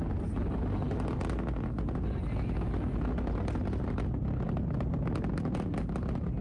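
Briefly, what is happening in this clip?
Falcon 9 rocket's nine Merlin engines in ascent.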